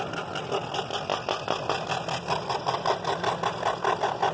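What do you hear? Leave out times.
Scroll saw running with a No. 9 blade, cutting a thick walnut blank: a steady, rapid buzz of the reciprocating blade as it saws through the wood.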